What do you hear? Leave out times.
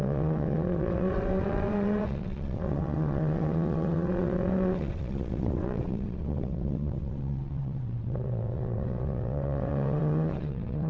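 Exhaust and engine of a hard-driven performance car accelerating through the gears. The revs climb and drop sharply several times as it shifts or lifts off, including one longer fall where it slows.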